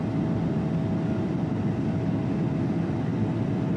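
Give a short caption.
Cabin noise of a Boeing 777-300ER climbing after take-off: the steady rumble of its GE90-115B engines and the airflow past the fuselage.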